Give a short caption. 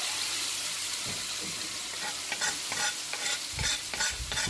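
Ground chili and garlic spice paste sizzling in hot oil in a wok.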